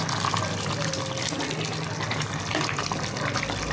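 A ladle stirring basmati rice through its cooking liquid in a pot, the watery mixture sloshing, with a few sharp clicks of the ladle against the pot near the end.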